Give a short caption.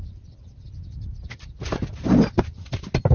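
Handling and work noises: scattered light clicks and knocks.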